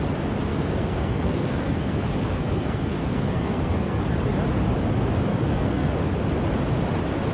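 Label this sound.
surf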